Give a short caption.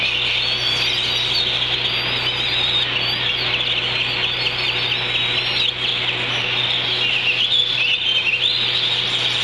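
Dense chorus of many small wild birds chirping and singing over one another.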